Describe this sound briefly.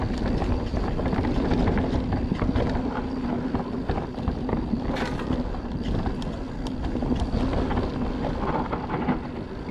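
Mountain bike descending a dirt forest trail: tyres rolling on the ground and the bike rattling and knocking over bumps.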